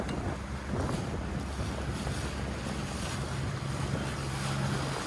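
Outboard motor of an inflatable coach boat running at a steady low hum while under way, with wind buffeting the microphone and water rushing past the hull.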